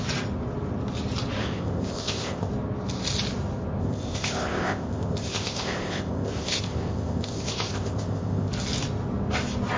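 Plastic conduit jointer scraping along mortar joints between glass blocks in short, irregular strokes as the joints are tooled smooth, over a steady low hum.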